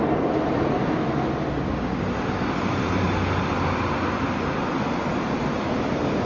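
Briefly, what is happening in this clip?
Alstom Citadis 402 tram rolling along its rails as it approaches and passes close by, a steady loud rumble throughout.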